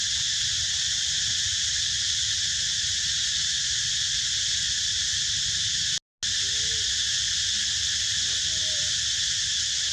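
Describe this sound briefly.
Steady, high-pitched chorus of insects droning without a break.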